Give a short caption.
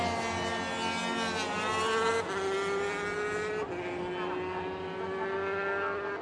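Several J-GP3 racing motorcycles, 250 cc four-stroke singles, running hard past at full throttle as a pack.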